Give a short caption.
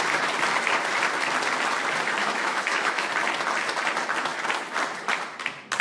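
Audience applauding.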